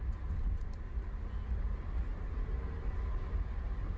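Car driving slowly through a flooded street, heard from inside the cabin: a steady low rumble of engine and road, with the hiss of tyres through standing water.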